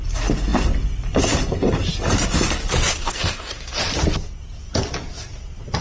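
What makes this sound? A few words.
footsteps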